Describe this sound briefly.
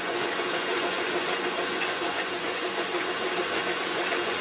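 Geared-head drill press running with a steady gear whine and hum while a countersink cuts into brass from underneath.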